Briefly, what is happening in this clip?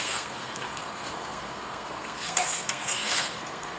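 Metal knife scraping sliced white mushrooms off a ceramic plate into a pan of blanching water, in a series of short scrapes over a steady hiss.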